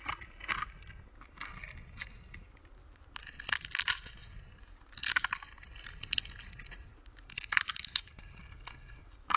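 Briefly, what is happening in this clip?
Charred shells of grill-roasted chestnuts crackling and tearing as fingers peel them, in a run of short, irregular crackles.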